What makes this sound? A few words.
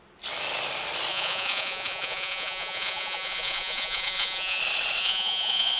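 cordless drill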